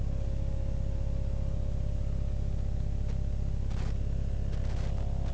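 A steady low drone with a regular throbbing pulse and a faint held tone above it, broken by a few scattered clicks.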